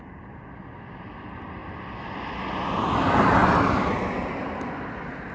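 A car passing close by at road speed: its tyre noise swells to a peak about three and a half seconds in, then fades away.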